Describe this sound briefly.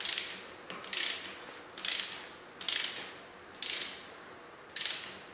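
15 mm ratchet socket wrench tightening a bicycle's rear axle nut a little at a time.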